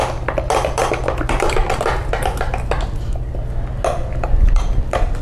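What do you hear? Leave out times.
Metal spoon clinking and scraping against a glass mixing bowl as a thick almond-flour and banana batter is stirred, in quick irregular taps.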